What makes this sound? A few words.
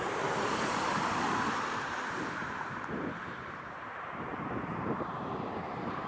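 traffic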